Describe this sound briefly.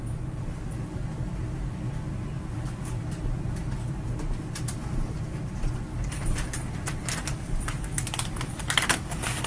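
A steady low hum.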